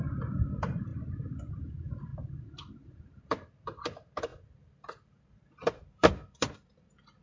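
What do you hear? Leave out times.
Screwdriver clicking against the screws and plastic base of a keyboard as the screws are undone.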